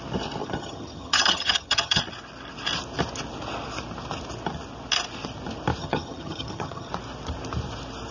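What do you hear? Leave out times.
Kitchen handling noises.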